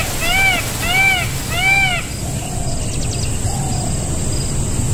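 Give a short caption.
Indian peafowl calling.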